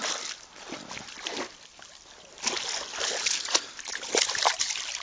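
Small hooked pike thrashing at the water surface beside an inflatable boat: water splashing and sloshing in irregular bursts.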